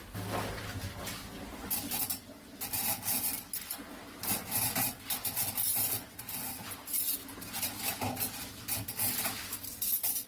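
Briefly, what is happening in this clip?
Metal cutlery and dishes clinking and clattering irregularly as they are handled and put into a dishwasher rack, with many sharp clinks and knocks.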